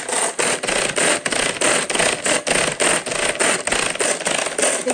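Hand-pull string food chopper being pulled rapidly, its blades whirring in an even rhythm of about four strokes a second as they whip coffee powder, sugar and hot water into foam.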